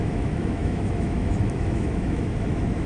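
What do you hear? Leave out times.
Steady low rumble inside a jet airliner's cabin on final approach, from the engines and the airflow over the wing with its flaps extended.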